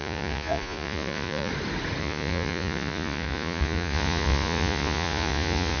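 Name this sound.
wind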